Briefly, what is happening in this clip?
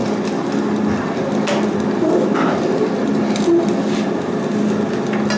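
Scattered clinks and knocks of kitchen utensils against dishes and pans, over a steady low hum.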